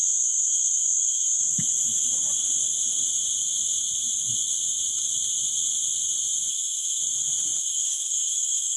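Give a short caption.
A loud, steady drone of insects, shrilling at several high pitches at once without a break.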